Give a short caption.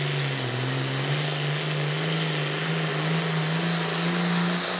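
Hot farm pulling tractor's engine at full throttle under load, its pitch climbing slowly.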